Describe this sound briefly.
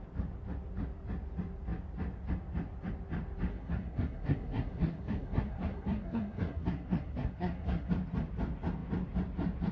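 DR class 41 two-cylinder steam locomotive 41 1144 working an empty freight train: its exhaust beats in a fast, even rhythm of chuffs over a steady hiss of steam, growing louder as it draws nearer.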